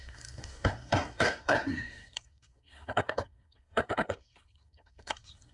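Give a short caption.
Socket wrench clicking and clanking on the steel muffler bolts of a Craftsman push mower's engine as the bolts are worked loose: short clusters of sharp metallic clicks with brief pauses between them.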